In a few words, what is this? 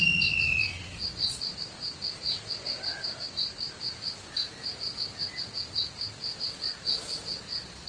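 insect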